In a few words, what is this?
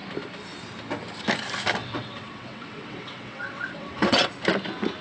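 knocks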